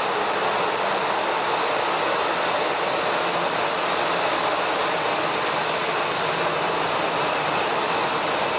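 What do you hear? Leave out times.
Jet airliner's turbofan engines running at close range.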